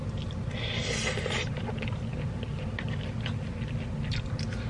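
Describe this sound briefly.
Close-up eating sounds: chewing chicken rice, with a plastic spork clicking and scraping against a takeaway food box, over a steady low hum.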